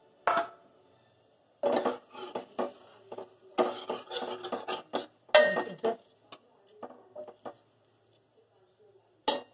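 Metal spoon stirring chickpea curry in a pressure cooker, clinking and scraping against the pot's metal sides in a run of sharp knocks, with two more sharp knocks near the end.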